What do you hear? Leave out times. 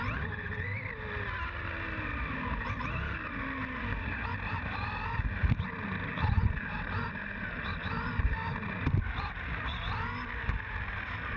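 Radio-controlled off-road buggy's motor and drivetrain whining from on board, the pitch gliding up and down with the throttle through a lap. Knocks and rattles come through the chassis, with a few sharp loud bangs as it lands jumps and hits the track.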